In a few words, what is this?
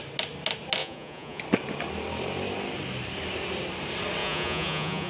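hammer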